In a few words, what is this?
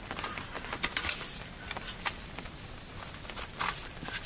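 rain and insect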